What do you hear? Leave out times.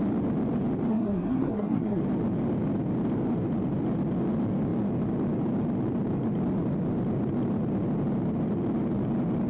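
Cabin noise of a Boeing 737-800 with its CFM56-7B turbofan engines at high power during takeoff and the initial climb: a loud, steady low rush of engine and airflow.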